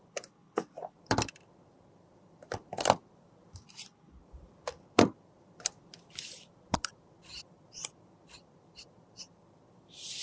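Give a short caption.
Close-up handling sounds of makeup being repaired: a string of sharp taps and clicks from tools against cosmetic containers.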